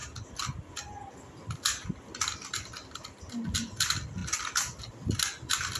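Two plastic Rubik's-type puzzle cubes turned rapidly by hand during a timed solve. Their layers make quick, irregular clicking and clacking.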